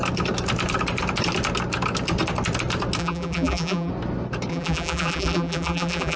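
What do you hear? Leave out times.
Fast typing on an EagleTec KG010 mechanical keyboard with Outemu Blue switches (Cherry MX Blue clones).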